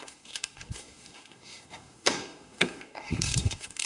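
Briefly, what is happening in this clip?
Hand ratchet clicking as it spins off the 19 mm castle nut on the steering ball joint.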